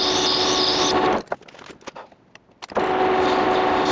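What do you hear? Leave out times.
Metal lathe running, turning a steel Tesla Model S axle half-shaft while a lathe tool cuts it, a steady machine sound with a fixed hum.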